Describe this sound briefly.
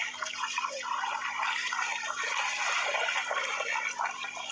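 Dogs splashing through shallow seawater: a busy, irregular run of small splashes and drips as they run and paw in the water.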